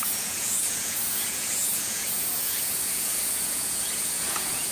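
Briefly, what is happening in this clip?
Outdoor insect chorus.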